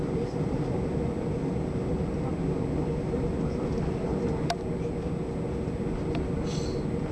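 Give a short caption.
Steady rumble of an Airbus A319 taxiing, heard from inside the cabin.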